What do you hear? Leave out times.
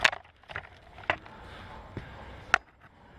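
Irregular sharp knocks and cracks.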